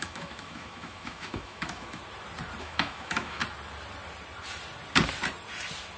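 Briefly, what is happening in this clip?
Irregular light clicks and taps of hands fitting wire connectors inside a metal amplifier chassis.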